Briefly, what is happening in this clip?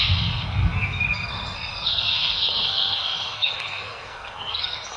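Several small birds chirping and calling continuously in quick, varied phrases, with three bouts of low rumble under them.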